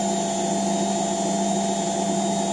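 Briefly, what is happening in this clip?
Pro Action A105QW front-loading washing machine spinning steadily at 800 rpm in its final spin: a constant motor and drum whine that holds one pitch throughout.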